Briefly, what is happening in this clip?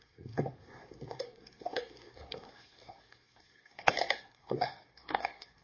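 Bull terrier chewing and gnawing a raw pork leg: irregular bites and crunches in bursts, with a couple of short pauses.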